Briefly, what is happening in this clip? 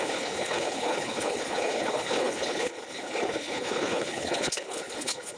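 Brazing torch flame hissing steadily while heating a copper refrigerant line joint.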